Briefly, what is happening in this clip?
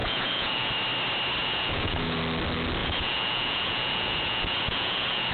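Steady hiss from an airband radio receiver on an open channel between transmissions.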